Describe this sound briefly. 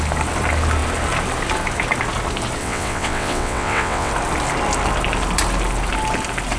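Alugbati (Malabar spinach) leaves bubbling in a shallow pan of boiling water, a steady crackling simmer.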